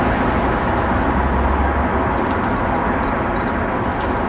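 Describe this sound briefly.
Freight train rolling past: loaded steel-coil wagons running over the rails with a steady rumble.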